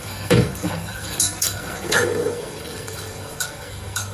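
A few scattered clinks and knocks of steel cookware and utensils, the loudest about half a second in, over a faint low steady hum.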